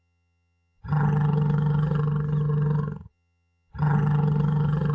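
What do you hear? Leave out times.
Musk ox calling.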